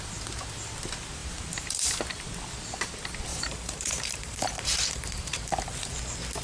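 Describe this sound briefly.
Light rustling and small scattered clicks as fresh red chilies and garlic cloves are handled and dropped into a wooden mortar.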